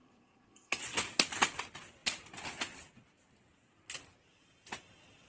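Crackling rustle of stiff pineapple leaves and stems being handled, in a dense run of bursts for about two seconds, then a couple of single snaps.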